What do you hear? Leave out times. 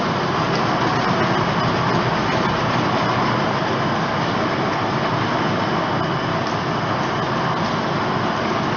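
A small boat's outboard motor running steadily, mixed with the wash of water.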